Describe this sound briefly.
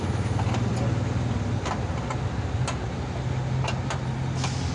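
Steady low rumble of road traffic, with scattered clicks and light knocks.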